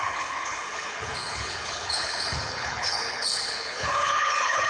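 Volleyball play echoing in a large hardwood-floored gym: a few dull thuds of ball and feet in the first half, then players shouting about four seconds in.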